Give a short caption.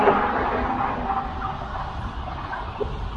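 Wind buffeting the microphone over the steady noise of motorway traffic.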